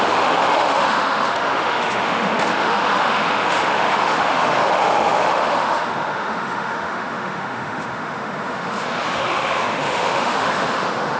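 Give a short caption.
Street traffic: cars passing one after another, their engine and tyre noise swelling and fading.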